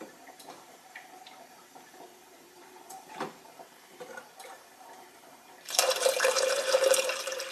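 After a few faint clicks, water from an Avalon countertop water dispenser starts spitting unevenly from the spout into a plastic cup about five and a half seconds in and runs for about three seconds. The sputter comes from air still in the newly filled lines.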